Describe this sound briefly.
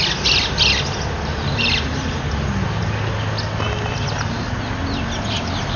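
Forest birds calling.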